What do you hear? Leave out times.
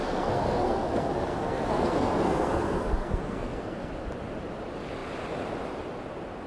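Sea waves washing onto a shore.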